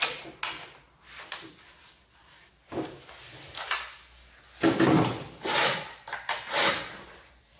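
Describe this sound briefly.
Irregular knocks, clicks and scrapes of chainsaw parts and packaging being handled during unboxing and assembly.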